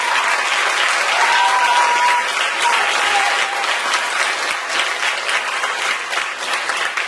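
Audience applauding steadily, with a few voices calling out over the clapping about one and a half to two and a half seconds in.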